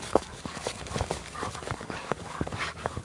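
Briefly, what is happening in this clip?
A dog digging in deep snow with its front paws.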